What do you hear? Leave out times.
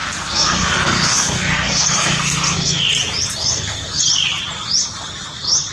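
Outdoor birdsong.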